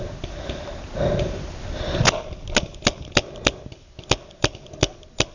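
Paintball marker firing a string of nine sharp shots, about three a second, starting about two seconds in.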